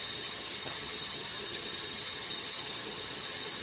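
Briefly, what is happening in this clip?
Band saw running steadily while ripping a small log lengthwise into wooden stakes, the blade cutting through the wood.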